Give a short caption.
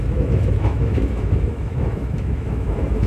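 Indian Railways ICF passenger coach running along the track: a steady low rumble of wheels on rail, with sharp clacks now and then from rail joints.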